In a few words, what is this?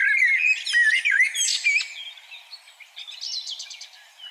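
songbird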